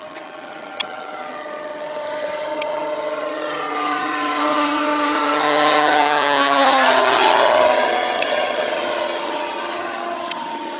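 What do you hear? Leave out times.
Radio-controlled model airplane making a pass.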